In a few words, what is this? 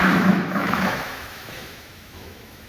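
floor applicator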